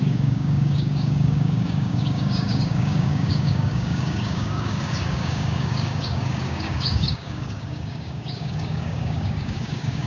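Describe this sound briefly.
An engine running steadily, its pitch drifting slowly.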